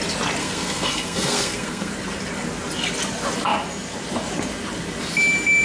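Water poured from a plastic jug into the tank of a Hava countertop mini dishwasher, a soft trickle with small splashes. Near the end the dishwasher starts a steady high beep, signalling that the tank is full.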